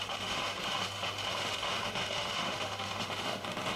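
1953 Healing 503E valve radio with its volume turned right down, its speaker giving a steady deep hum with crackling over it. The hum and noise come from the amplifier stage after the volume control, which the owner suspects is down to faulty capacitors.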